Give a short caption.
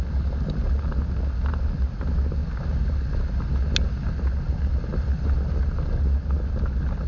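Off-road vehicle driving, a steady low rumble of engine and tyres.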